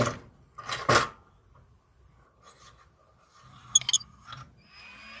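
Metal drill-bit case being opened: two sharp metallic clacks as the latch and lid open, then faint clinks and rattles of steel drill bits in the metal index as one is picked out. A cordless drill starts to whir near the end.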